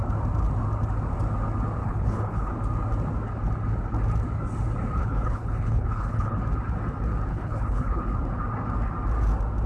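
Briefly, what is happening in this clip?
Steady road and engine noise of a car at freeway speed, heard from inside the cabin.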